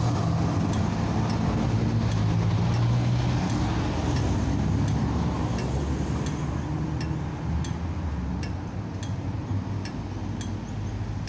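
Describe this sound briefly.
Street traffic: cars pulling away and passing, with engine notes rising and falling.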